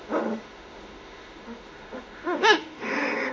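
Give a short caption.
21-day-old puppies barking in short calls, just learning to bark.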